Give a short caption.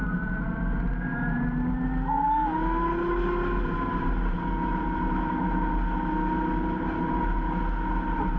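Zero SR electric motorcycle's motor whining as it rides.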